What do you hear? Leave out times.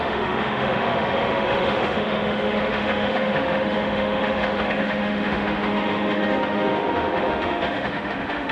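Class 55 Deltic locomotive D9009 Alycidon, powered by two Napier Deltic two-stroke diesel engines, passing with a train of coaches.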